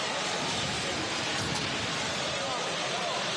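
Loud, steady din of a robot-combat arena: crowd chatter blended with the whir of the combat robots' electric drive motors as they manoeuvre.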